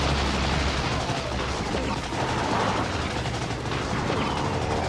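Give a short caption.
Wartime air-combat sound track: dense machine-gun fire and explosions over the drone of aircraft engines.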